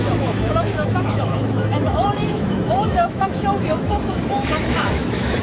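Crowd chatter in a busy exhibition hall, with overlapping voices over a noisy background and a steady low hum that stops about one and a half seconds in.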